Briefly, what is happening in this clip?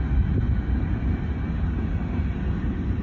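Coal hopper cars of a freight train rolling past on the track, giving a steady, continuous noise of the passing cars.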